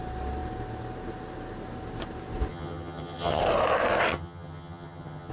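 A single scrape of just under a second, about three and a half seconds in, as a wooden straightedge is worked across a textured clay slab on a wooden board to trim it straight.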